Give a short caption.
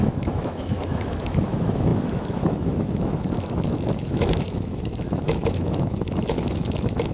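Mountain bike descending a dirt and gravel trail at speed, heard from its handlebars: tyres rolling and crunching over the ground, the bike clattering over bumps, with wind rushing over the microphone.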